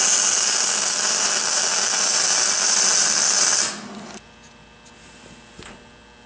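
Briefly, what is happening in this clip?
MIG welding arc from a Hobart Handler 187 wire-feed welder, crackling steadily as beads are run on steel T-joints.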